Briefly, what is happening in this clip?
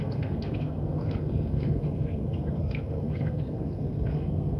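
Sea water lapping and dripping against the concrete jetty pilings, many small irregular splashes, over a steady low hum.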